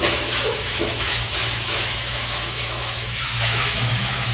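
Water running from a tap in a steady rush, opening with a sharp knock, over a low steady hum.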